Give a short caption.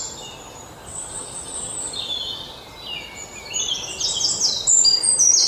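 Small birds chirping and trilling, several at once, in rapid high-pitched runs of notes that come in waves over a faint steady background hiss.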